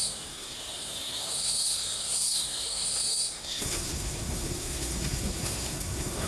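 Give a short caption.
Forest insects calling in a steady high chirr.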